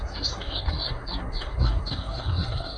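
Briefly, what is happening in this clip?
A brood of mallard ducklings swimming together and peeping.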